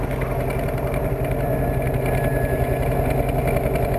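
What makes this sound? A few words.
engine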